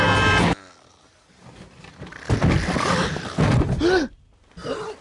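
Loud screaming that stops abruptly about half a second in, then, after a short hush, a woman's gasping, heavy breaths as she wakes from a nightmare.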